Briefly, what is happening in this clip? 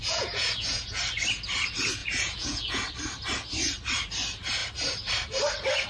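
Breath of fire.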